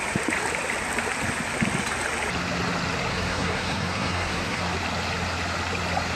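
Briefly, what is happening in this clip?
Small creek waterfall spilling over a rock ledge into a pool: a steady rush of running water.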